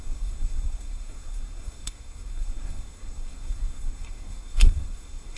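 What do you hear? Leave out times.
Handgun being handled, making a scattered handful of small clicks and knocks.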